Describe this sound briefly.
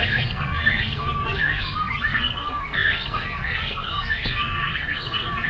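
Great Cormorant chicks begging in the nesting colony: a dense, continuous chorus of short, high, squeaky calls repeated over and over.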